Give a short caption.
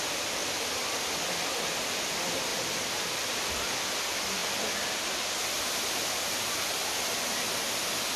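Waterfall pouring through a hole in a natural rock arch into a plunge pool: a steady, even rushing hiss.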